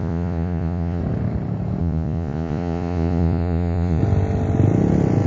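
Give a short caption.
Motorcycle engine running.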